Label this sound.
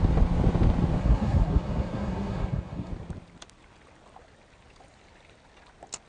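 outboard motor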